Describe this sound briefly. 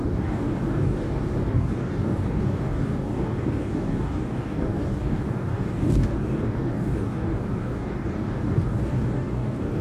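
Steady road noise of a car travelling at freeway speed: tyre and wind rush, heaviest in the low end.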